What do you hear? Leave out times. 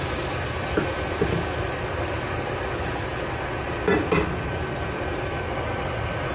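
Bánh xèo batter cooking in a frying pan over a gas burner, with a steady sizzle and hiss. A few light taps.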